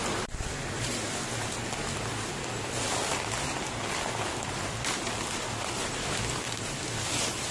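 Footsteps crunching and rustling through dry bamboo leaf litter and twigs, with scattered sharp crackles. A louder crack and a short burst of rustling come near the start.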